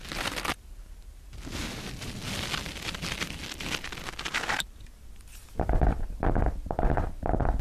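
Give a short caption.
Close-miked ASMR trigger sounds made along with plucking hand gestures. First come a few soft rustling brushes with short pauses.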